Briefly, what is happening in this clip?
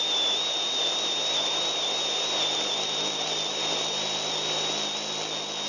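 Single-rotor FPV drone's electric motor and propeller whining, the pitch dropping and rising as the throttle changes through a dive, over a steady rush of air on the onboard camera's microphone.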